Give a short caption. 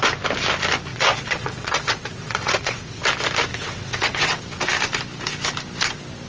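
Paper banknotes crinkling and rustling in short, irregular bursts as they are counted out by hand, over a low steady hum.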